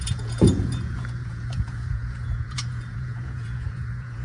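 Hand work on a truck engine: a knock about half a second in, then a few light metallic clicks as a fitting is handled, over a steady low hum.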